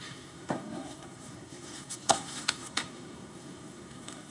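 Metal lid of an old tin can being worked off and set down, two sharp metallic clanks with a short ring about a second and two seconds in, then a few light clicks as the shotgun-starter cartridges packed inside are handled.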